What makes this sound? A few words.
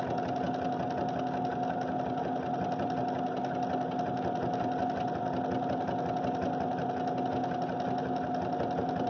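sewing machine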